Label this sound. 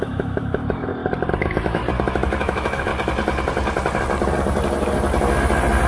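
paramotor engine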